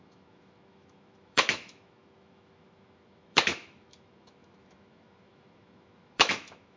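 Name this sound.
nail gun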